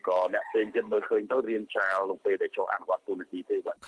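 Speech only: one voice talking steadily, as in a news report, with no other sound standing out.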